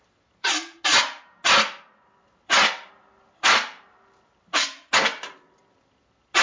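A series of eight loud, sharp pops inside a microwave oven as old TV vacuum tubes are cooked, arcing and burning; they come unevenly, each cut off sharply and dying away within about half a second.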